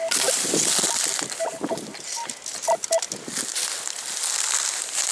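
Dry grass and nettle stalks crunching and rustling as a shovel digs at a metal detector signal, with the loudest stretch about a second in. Short metal detector beeps sound now and then.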